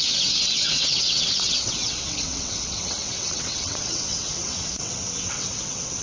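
Insects chirping in a loud, dense, high-pitched chorus that fades out about one and a half seconds in, leaving a quieter, steady high trill like crickets.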